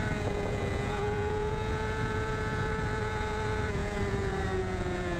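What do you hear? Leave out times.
Yamaha R6's inline-four engine breathing through a Two Brothers aftermarket exhaust, running at steady high revs while riding. The engine note rises and falls gradually.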